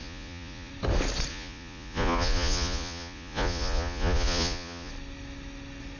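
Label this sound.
grass rustling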